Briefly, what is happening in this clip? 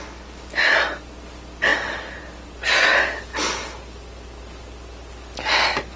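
A woman sobbing in grief: a string of gasping breaths, several close together.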